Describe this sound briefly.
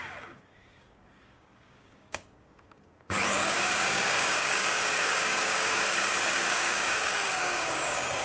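Bosch CSB 350-2 corded hammer drill running free with no load. The trigger is released and the motor's whine falls away as it winds down; after a single click it is started again at full speed.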